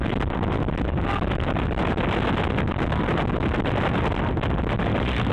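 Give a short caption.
Loud, steady wind buffeting the microphone inside a moving car, with road noise underneath.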